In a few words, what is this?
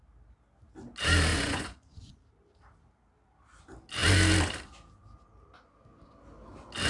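sewing machine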